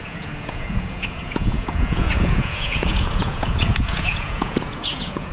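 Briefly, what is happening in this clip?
Tennis rally on a hard court: sharp knocks of racquet strikes and ball bounces, with the player's footsteps scuffing on the court.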